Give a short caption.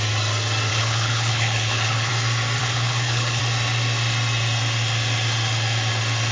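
Ford 1.6 L EcoBoost turbocharged four-cylinder engine running at about 3000 rpm.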